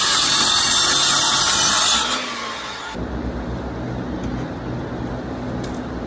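Power saw cutting into the stucco-clad framed wall, a loud steady cutting noise that stops and winds down about one and a half to two and a half seconds in, leaving a low steady background.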